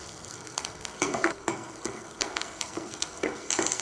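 Mustard seeds, fenugreek, dried red chillies and freshly added curry leaves sizzling in hot oil in a stainless-steel kadai, with many sharp crackling pops: a South Indian tempering (kadugu varakkal). A metal spoon stirs and scrapes against the pan a few times.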